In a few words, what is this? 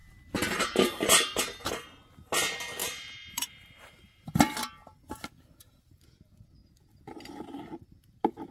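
scraping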